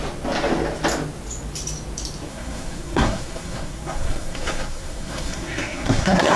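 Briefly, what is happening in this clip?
Hands handling and setting down objects: a series of bumps, scrapes and knocks.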